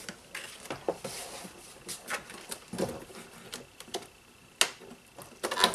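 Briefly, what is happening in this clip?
Irregular plastic clicks, knocks and rustling as a 2013 Lincoln MKX rear door trim panel is lifted off the door and its electrical connectors are pinched and unplugged from behind it.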